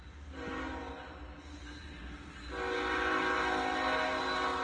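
BNSF diesel freight locomotive's air horn blowing as the train approaches: a short break, a blast from about half a second in, then a louder blast from just under three seconds in. A steady low rumble of the train runs underneath.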